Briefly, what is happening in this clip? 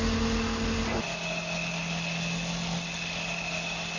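Electric motor of a cue-making lathe running steadily while a sanding carriage rubs along the spinning wooden cue shaft.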